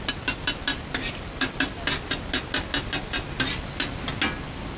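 Metal spatula chopping and scraping egg mixture on a large flat tawa griddle: quick repeated metallic clinks, about four to five a second, that stop near the end, over a steady hiss of frying.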